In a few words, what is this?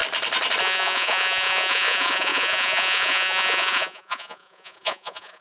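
impact driver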